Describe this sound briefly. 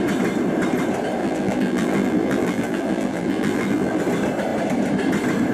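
Passenger coaches of a long-distance train rolling past behind a ChS7 electric locomotive, the wheels clicking over the rails in a steady clickety-clack.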